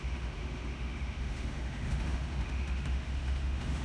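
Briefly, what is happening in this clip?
Scania N230UB single-decker bus heard from inside the passenger saloon: the engine and cooling fan run with a deep drone that swells and eases, and a faint high whine. The cooling fan runs all the time because its sensor is broken.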